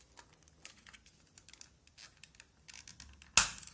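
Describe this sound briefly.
The plastic case of a Logitech M220 wireless mouse being handled and taken apart: many light clicks, taps and scrapes of plastic.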